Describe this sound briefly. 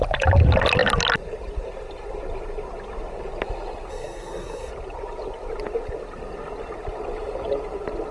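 Muffled underwater water noise picked up by a submerged GoPro: a steady rush with gurgling.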